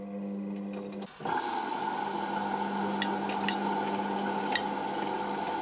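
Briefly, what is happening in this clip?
Hotpoint Aquarius WML540G washing machine tumbling its load in the rinse.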